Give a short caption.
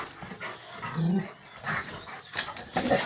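Rottweiler barking in short, irregular bursts.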